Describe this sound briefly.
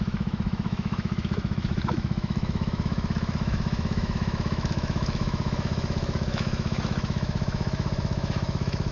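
Small stationary engine driving a water pump to drain a fishpond, running steadily at one constant speed with an even low chug. A few faint sharp ticks sound over it.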